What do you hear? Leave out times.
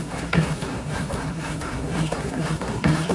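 Hand-operated bat rolling machine pressing a youth baseball bat between its rollers to break it in, giving a steady run of fine clicks and creaks from the rollers and bat.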